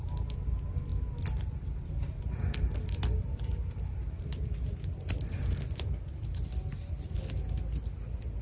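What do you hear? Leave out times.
Shell of a cooked egg being peeled by hand.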